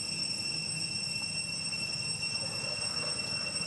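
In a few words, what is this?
cicada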